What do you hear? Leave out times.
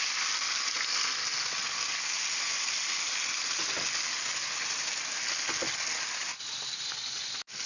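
Steak searing in hot oil in a frying pan.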